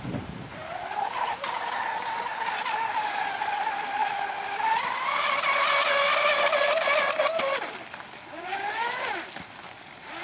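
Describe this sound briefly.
Radio-controlled racing catamaran boat's motor at speed: a high whine that climbs in pitch again and again as the throttle is opened, holding a steady note in between.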